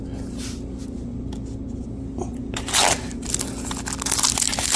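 Foil wrapper of a Topps baseball card pack crinkling and tearing open. The sound starts with a sharp crackle about three seconds in and turns into dense crinkling near the end.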